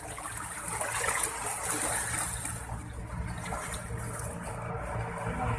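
Steady rush of shallow seawater, small waves washing and lapping in the shallows.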